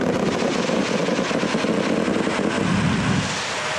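Fireworks crackling overhead: crackling-star shells bursting in the sky, countless tiny pops merging into a dense, continuous crackle.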